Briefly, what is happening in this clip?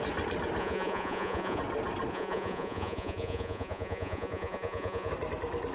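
1938 Lanz Bulldog tractor's single-cylinder hot-bulb two-stroke engine running with a rapid, even beat as the tractor drives along.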